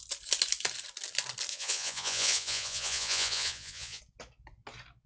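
Plastic trading-card wrapping crinkling and tearing as packaging is opened and handled, a dense crackle for about four seconds, then a few light clicks and taps.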